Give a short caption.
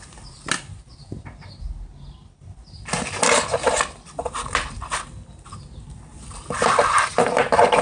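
Hands handling a nylon waist bag: irregular rustling and scraping of the fabric and straps, with louder bursts now and then.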